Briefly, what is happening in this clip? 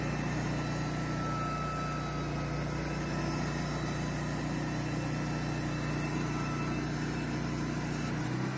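Portable band sawmill's engine running steadily.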